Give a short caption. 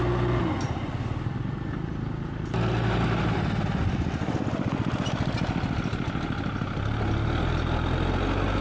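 Kubota M6040 tractor's four-cylinder diesel engine running under load through mud.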